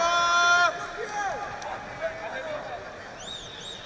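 A man's loud, drawn-out shout that cuts off about half a second in, then the murmur of an arena crowd with scattered voices and a few high chirping sounds near the end.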